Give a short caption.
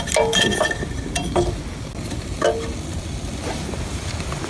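Metal clinks and knocks on a small box-shaped camping wood stove as firewood is fed in and a metal cup is set on top, several of the clinks ringing briefly.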